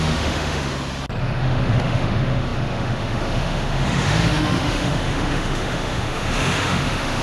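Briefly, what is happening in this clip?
Fast floodwater rushing and splashing as 4WD utes drive through a swollen creek crossing, their engines running underneath.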